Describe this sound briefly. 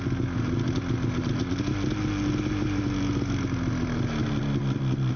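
Arctic Cat M8000's two-stroke twin running on the stand, revved with the drive belt off so the primary clutch can be checked for wobble.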